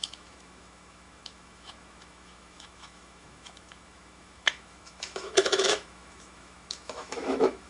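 Thin plastic pudding cup being handled and flexed: scattered small clicks, then two short bursts of crackling plastic about halfway through and near the end.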